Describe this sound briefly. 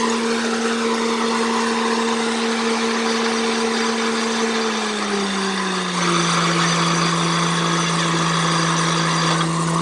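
Truck-mounted borewell drilling rig running loud.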